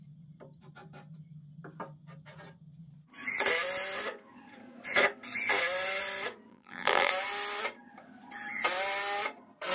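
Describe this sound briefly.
Workshop tool sounds.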